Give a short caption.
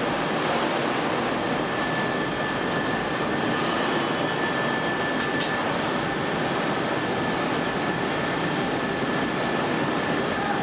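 Welding-wire no-twist coiling machine running steadily, a loud even mechanical noise with a constant high whine and a few faint clicks.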